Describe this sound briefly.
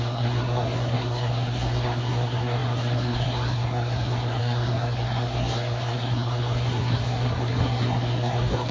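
Goldfish tank's pump and aeration running steadily: a constant low hum with water bubbling and trickling.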